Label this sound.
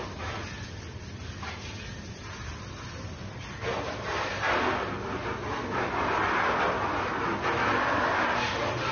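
water spray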